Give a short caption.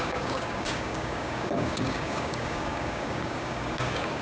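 A ladle knocking and scraping against a stainless-steel pot as milk is scooped out and ladled into a clay baking dish.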